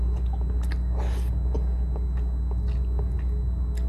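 Close-miked mouth chewing a mouthful of milkfish and rice, with small wet mouth clicks and a short breathy smack about a second in. A steady low hum runs underneath.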